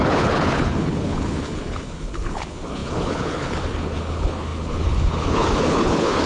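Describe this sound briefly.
Ocean waves breaking and washing up on a sandy beach.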